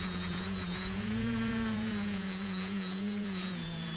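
Quadcopter's electric motors and propellers humming, heard close from a camera mounted on the craft, with a high motor whine above. About a second in, the pitch and loudness rise as the throttle goes up, then ease back down.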